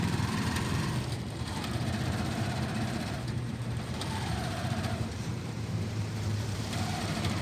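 Motor vehicle's engine running steadily with road noise, heard from inside the cabin as it drives slowly along.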